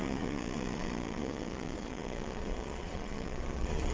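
Heavy diesel engine of a hydraulic excavator running steadily under load: a constant low rumble with a hiss over it, the rumble getting a little stronger about halfway through.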